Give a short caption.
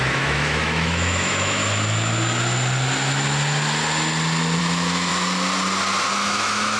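Supercharged BMW M54 straight-six in an E46 325ti Compact making a full-throttle power run on a chassis dynamometer. After a few shorter rises and dips.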